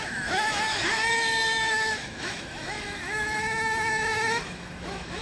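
Small nitro glow engine of an RC car running at high revs. The pitch is held steady for a second or so, dips and climbs again between about one and a half and two and a half seconds in, then holds high once more before easing off near the end.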